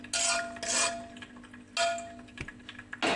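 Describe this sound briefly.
Metal spoon and spatula clinking and scraping against a wok and a stainless steel mesh strainer while chicken cooking broth is strained: a quick run of sharp, ringing clinks.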